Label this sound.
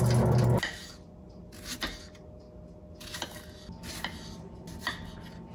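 toaster oven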